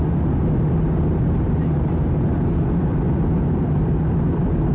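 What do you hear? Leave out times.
Steady cabin noise inside a Boeing 717 airliner during descent: a constant rush of airflow over a low, even drone from its tail-mounted Rolls-Royce BR715 turbofan engines, with a few faint ticks from the cabin.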